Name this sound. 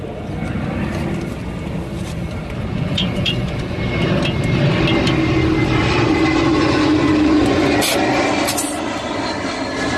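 vehicle engine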